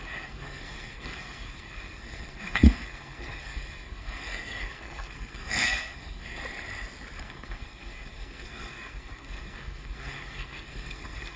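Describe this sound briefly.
Stand-up paddle strokes: the blade dipping and pulling through calm water with small recurring splashes, over a steady low wind rumble on the microphone. A few short knocks are heard.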